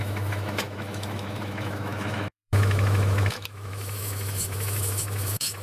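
Metal lathe running, a steady low motor hum with rattling drive noise. After an edit about two seconds in, a parting tool cuts a groove into the spinning yellow-metal bar, adding a scraping hiss that grows louder near the end.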